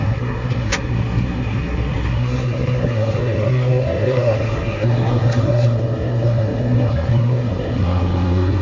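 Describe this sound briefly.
Tractor engine heard from inside the cab, running steadily under load while towing a John Deere 2680H high-speed disk through pasture sod.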